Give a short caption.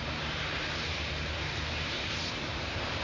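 Airbus A330-300's Rolls-Royce Trent 700 turbofan engines running at low thrust as the airliner rolls slowly on the ground: a steady jet rumble with a faint high whine, growing louder as it comes closer.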